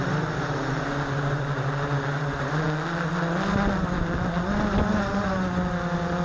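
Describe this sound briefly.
Blade 350 QX quadcopter's four brushless motors and propellers buzzing, heard from the aircraft itself; the pitch wavers and several tones cross and beat against one another as the motors change speed to steer.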